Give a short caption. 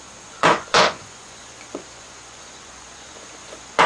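Wooden mallet striking a chisel to drive it into Alaskan yellow cedar, setting in the outline of a carved pattern.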